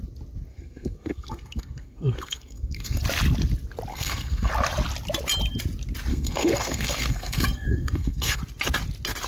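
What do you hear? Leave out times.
Water sloshing and splashing.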